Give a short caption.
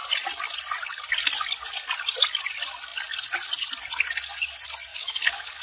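Water splashing and trickling steadily, poured from a bamboo pipe down a mud-built waterfall into a pond.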